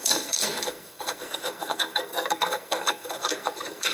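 Hand-tool handling: a 12 mm socket and the bolt just taken out with it clicking in the hand, two sharp clicks in the first second, then a run of faint quick ticks and rubbing.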